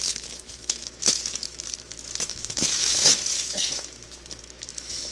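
Clear plastic packaging bag around a vacuum-packed comforter set crinkling and crackling as it is handled, with a few sharper, louder crackles.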